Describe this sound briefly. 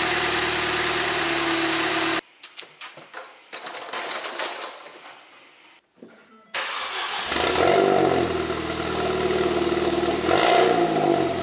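Freshly rebuilt Ford Fiesta ST turbo engine running for the first time on new spark plugs and coils.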